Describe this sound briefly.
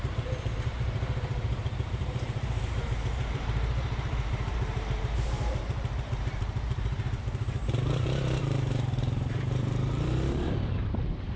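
Motorcycle riding slowly through traffic on a wet road: a steady engine note under heavy wind rumble on the camera microphone, with semi-trucks' diesel engines running alongside.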